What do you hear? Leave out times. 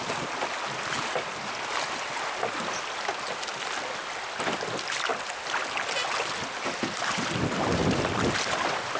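River water rushing and splashing around a drifting boat's hull, with many small crackling splashes and knocks.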